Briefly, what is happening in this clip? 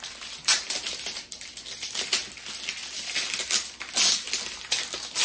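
Clear plastic packaging bags crinkling and rustling as they are handled and opened by hand, an irregular crackle with several louder crunches.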